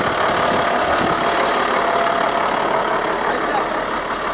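Mercedes-Benz Unimog army truck's diesel engine idling steadily.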